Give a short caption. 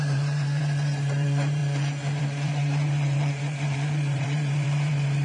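CNC router spindle running steadily while a 2 mm ball-nose bit carves wood: a constant motor hum with the hiss of cutting.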